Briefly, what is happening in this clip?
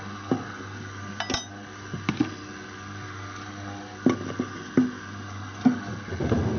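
Electric boilie dough mixer running with a steady low hum. Its spinning fingers work extra meal into still-sticky dough, with irregular knocks and clinks against the stainless steel pot.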